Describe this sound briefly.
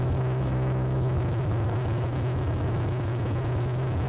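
Harsh noise played live through a chain of effects pedals and a small mixer: a loud, dense wall of distorted noise over a steady low drone.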